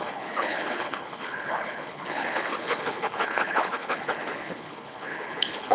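Dog panting as it noses and slides through snow, with scattered soft crunches.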